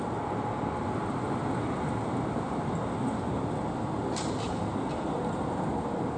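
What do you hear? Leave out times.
An Alstom Citadis tram passing with a rising and falling whine over steady street noise.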